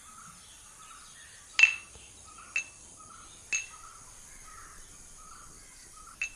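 Outdoor insect chorus, a soft chirp repeating about twice a second over a faint high steady drone. Four short sharp clicks cut through it; the first, about one and a half seconds in, is the loudest.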